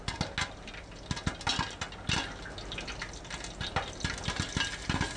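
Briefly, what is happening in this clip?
Popcorn kernels popping in hot bacon grease inside a lidded cast iron Dutch oven, with sharp irregular pops over a faint sizzle.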